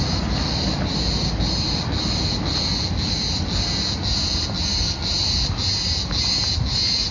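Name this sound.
cicada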